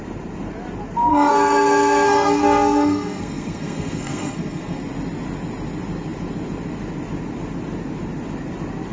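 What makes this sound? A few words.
train horn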